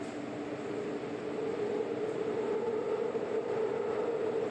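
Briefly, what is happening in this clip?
Interior running noise of a Seoul Subway Line 4 train car with Dawonsys IGBT VVVF traction equipment: a steady rumble of wheels on rail under a traction-motor hum.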